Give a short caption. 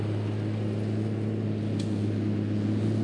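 Pickup truck with a slide-in camper driving on a dirt road: a steady low engine drone with tyre and road noise, starting abruptly.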